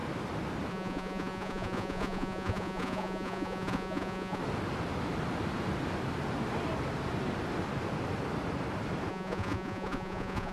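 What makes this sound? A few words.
waterfall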